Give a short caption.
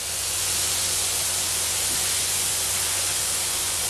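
Compressed air from a high-pressure air compressor blowing muddy water and sand up out of a borewell casing during bore cleaning: a loud, steady hiss and rush of spray over a low, even hum.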